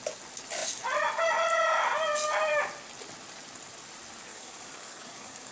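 A rooster crows once, a single pitched call about two seconds long, over the steady sizzle of shallots and tomatoes frying in oil in a pan.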